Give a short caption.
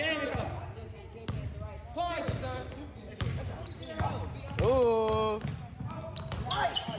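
Basketball bouncing on a hardwood gym floor during a pickup game, with many short impacts amid players' shouting and calls, in a large reverberant gym.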